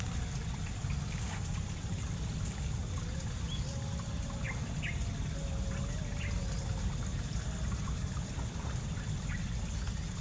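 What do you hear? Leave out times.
Riverside ambience: a steady low rumble throughout, with short bird chirps here and there.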